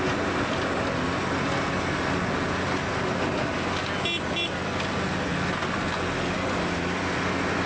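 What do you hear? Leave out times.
New Holland T6030 tractor's diesel engine running steadily as the tractor moves off slowly.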